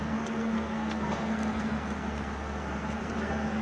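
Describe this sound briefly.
Steady mechanical hum: one constant tone over a deeper drone and a noisy haze, with a few faint clicks.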